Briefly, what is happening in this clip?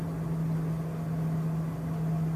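Cabin drone of a small twin-engine turboprop plane in its climb after takeoff.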